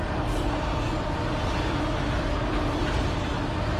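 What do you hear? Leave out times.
BNSF freight train of autorack cars rolling past close by: a loud, steady rolling noise of steel wheels on rail.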